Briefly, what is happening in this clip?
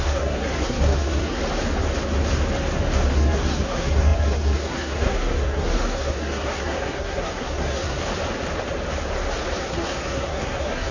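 Small boat under way: a steady engine hum with water rushing along the hull and wind buffeting the microphone in low gusts.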